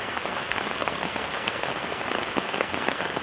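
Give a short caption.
Steady rain falling, with scattered single drops tapping close by.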